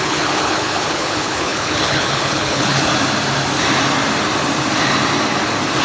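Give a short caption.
Electric arc welding on steel: a steady crackling hiss from the arc.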